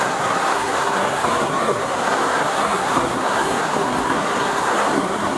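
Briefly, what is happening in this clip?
Waterfall rushing steadily, water pouring down a rock face into a plunge pool.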